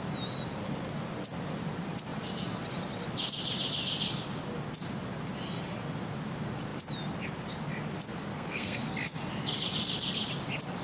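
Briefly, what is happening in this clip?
Looped bird-chirp sound track.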